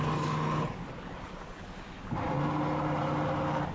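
A boat's motor run hard in two bursts of about a second and a half each: a steady hum over a rush of churned water.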